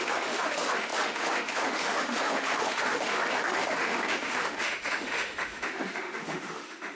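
Audience applauding, many hands clapping together, the applause dying away toward the end.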